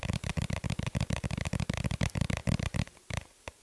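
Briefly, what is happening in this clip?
Tapping.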